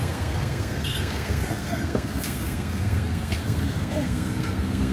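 Street traffic: a steady rumble of passing vehicle engines, with snatches of passers-by talking. About two-thirds of the way through, one nearby engine comes in and grows more prominent.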